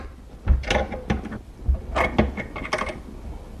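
Small wrench working a faucet's mounting nut under a sink: irregular metal clicks and scrapes, several over the few seconds, as the nut is tightened by hand.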